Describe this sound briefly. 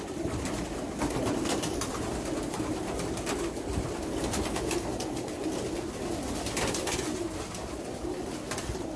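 A loft full of white domestic pigeons cooing continuously, with scattered sharp clicks and flutters of wings.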